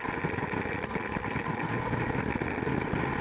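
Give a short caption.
Zipline (flying fox) trolley pulleys rolling along the steel cable at speed: a steady whir, with wind buffeting the microphone.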